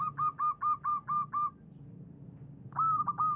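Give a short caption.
Zebra dove (perkutut) cooing.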